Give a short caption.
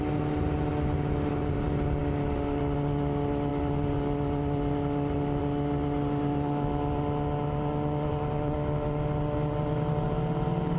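Kawasaki ZX-6R's inline-four engine running at a fairly steady pitch over a low rumble.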